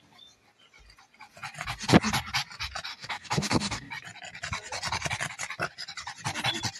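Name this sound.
dog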